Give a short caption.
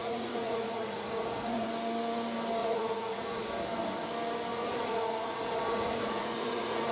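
Upright Bissell vacuum cleaner running over carpet: a steady motor hum and whine, with a few brief louder rushes as it sweeps past.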